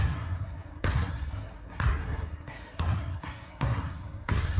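A basketball dribbled on a hard court floor: six bounces about a second apart, each a sharp thud with a short echo.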